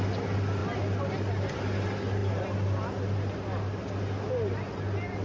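Steady low drone of a boat's engine, swelling about twice a second, with people chatting indistinctly over it.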